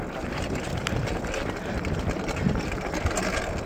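Wind rushing over the microphone and tyre noise from a mountain bike ridden fast on a road, with a sharp click about a second in.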